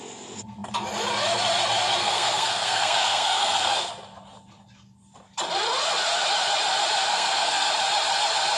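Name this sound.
lawn tractor engine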